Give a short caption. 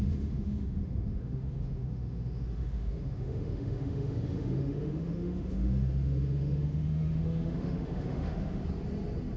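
Car being driven on city streets, heard from inside the cabin: a steady low rumble of engine and road, with the engine note rising and falling several times as the car speeds up and slows.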